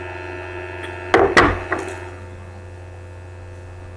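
A clear acrylic clay roller set down on a tabletop: two sharp knocks about a quarter second apart, then a faint tap. A steady faint hum continues underneath.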